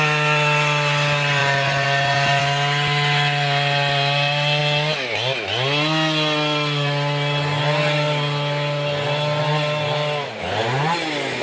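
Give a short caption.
Two-stroke gasoline chainsaw held at full throttle while cutting into a large felled tree trunk, the engine dropping off and revving back up several times as the throttle is released and squeezed again.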